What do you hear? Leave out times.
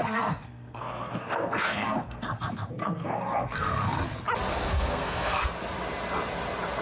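Pug and large white dog play-fighting: quick irregular bursts of growls, yips and grunts.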